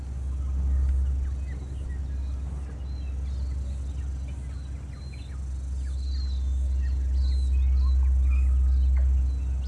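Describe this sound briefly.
Wind buffeting the microphone as a low rumble that swells and eases, with short bird chirps scattered through it.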